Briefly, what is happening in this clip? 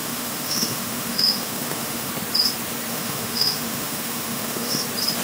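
A cricket chirping faintly.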